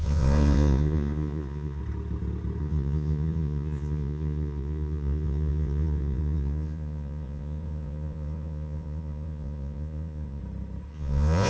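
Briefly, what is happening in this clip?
Kia Stinger GT's 3.3-litre twin-turbo V6 through a Fi Exhaust valvetronic catback with catless downpipes.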